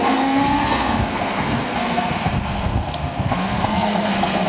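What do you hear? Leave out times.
Rally cars at full speed on a gravel forest stage, engines revving hard up through the gears, the pitch climbing and dropping at each shift.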